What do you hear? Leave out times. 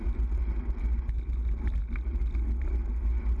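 Steady low wind rumble on the microphone of a camera riding on a moving bicycle.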